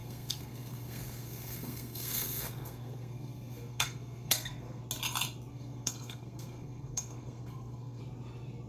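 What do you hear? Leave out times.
Metal spoon and fork clinking and scraping against a ceramic dinner plate in scattered, irregular clicks, over a steady low hum.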